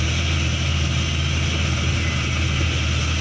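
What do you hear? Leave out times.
Vehicle engine running with a steady low drone, heard from inside the cab while driving, over a constant hiss of tyres on a rain-wet road.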